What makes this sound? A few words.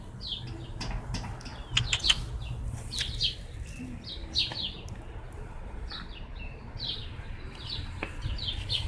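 bird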